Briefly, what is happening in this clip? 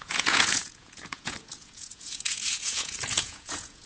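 A small clear plastic bag of screws crinkling and rustling as it is handled and cut open with scissors.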